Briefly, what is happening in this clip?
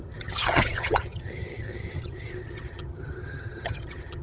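Pond water sloshing and splashing around a hand holding a catfish at the surface.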